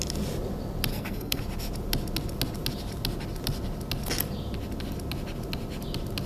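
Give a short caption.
Stylus writing on a tablet screen.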